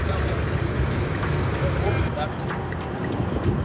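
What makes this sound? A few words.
rumble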